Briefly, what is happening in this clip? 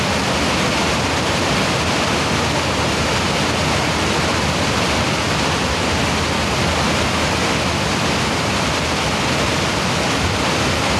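Waterfall and white-water creek rushing loudly and steadily, a constant roar of falling water with no change.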